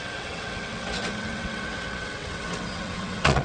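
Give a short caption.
Heil Formula 5000 rear-loader garbage truck on a 1980s Peterbilt 310 chassis running its packer cycle. The truck's engine gives a steady drone with a high whine, broken by sharp clanks of carts and metal.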